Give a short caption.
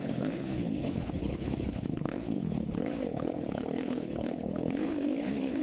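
KTM 250 SX-F's single-cylinder four-stroke engine revving up and falling back again and again as the motocross bike is ridden hard around a dirt track, heard close from an on-bike camera and sounding muffled.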